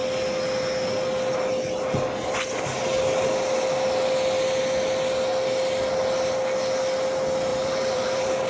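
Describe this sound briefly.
Vacuum cleaner switched on and drawing pastel dust off carpet through its hose and crevice nozzle.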